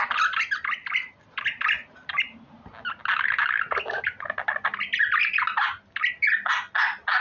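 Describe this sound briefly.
Budgerigars chattering: a near-continuous run of rapid chirps, warbles and squawks, broken by a few brief pauses.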